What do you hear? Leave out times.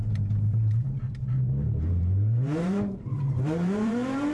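Nissan 350Z's 3.5-litre V6 through its Tomei exhaust, heard inside the cabin.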